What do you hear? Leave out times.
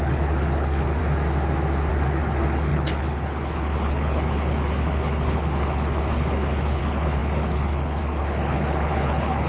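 Steady in-flight cabin noise of a Boeing 737-400: an even roar from its CFM56 engines and the airflow, with a deep steady hum underneath.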